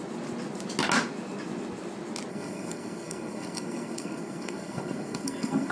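Scissors snipping through folded wired fabric ribbon: one loud, sharp snip about half a second in, then a few faint clicks of the blades.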